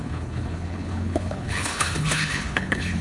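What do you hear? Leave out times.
A vehicle engine idling with a steady low rumble.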